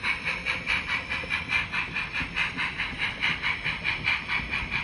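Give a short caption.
Miniature steam locomotive sound from the DCC sound decoder of an N scale Bachmann USRA 4-8-2 Mountain: a steady, quick run of hissy chuffs that fades slowly as the engine draws away.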